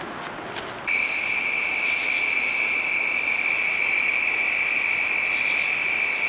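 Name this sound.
crickets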